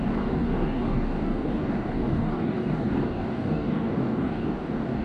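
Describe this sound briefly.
Steady running noise of an R46 New York City subway car in motion, heard from inside the car: an even rumble of wheels on the rails.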